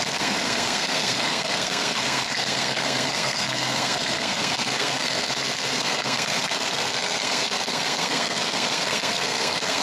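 Raw ground-beef patties frying in a hot non-stick pan over a propane camp stove: a steady crackling sizzle. A sharp click near the end.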